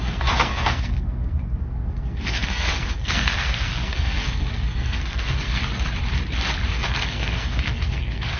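White tissue paper rustling and crinkling as gloved hands pull it away from a baseball. There is a short burst near the start, then almost continuous crinkling from about two seconds in. A steady low hum runs underneath.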